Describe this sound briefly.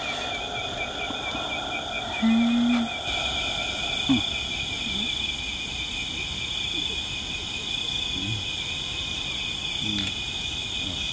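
Crickets chirring in a steady chorus at several pitches, one of the trills pulsing rapidly.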